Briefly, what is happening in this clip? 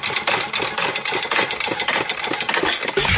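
1920s 2-horsepower Headless Witte hit-and-miss engine running.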